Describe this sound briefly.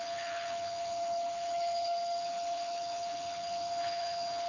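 Canister vacuum cleaner running steadily, its motor giving an even, high-pitched whine over a rushing hiss, while the floor nozzle is pushed back and forth over a rug.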